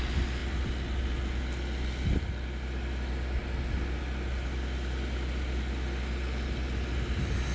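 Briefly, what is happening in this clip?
Wind buffeting the microphone, a steady low rumble.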